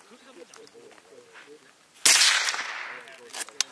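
A single rifle shot about two seconds in, its report and echo dying away over about a second, followed by a few short sharp clicks.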